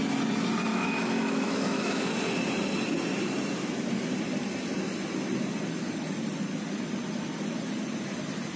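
Steady engine rumble from a passing motor vehicle, slowly fading away.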